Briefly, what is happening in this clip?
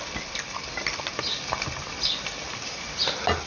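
Beef sizzling on a tabletop mookata dome grill, with chopsticks clicking against bowls and the grill.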